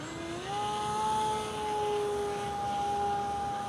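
Electric motor and propeller of an FT Edge 540 RC aerobatic plane in flight: the whine rises as the throttle opens in the first second, holds steady, then drops away at the end. The flier finds the setup running a little light on power.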